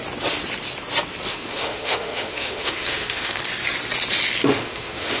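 Irregular crinkling and light scratching as a paintbrush works liquid latex along the edges of a foam-core board over plastic sheeting and foil, with a soft knock near the end.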